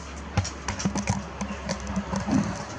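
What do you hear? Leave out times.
Handling noise on the camera's microphone.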